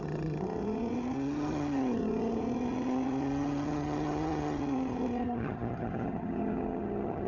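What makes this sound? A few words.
car exhaust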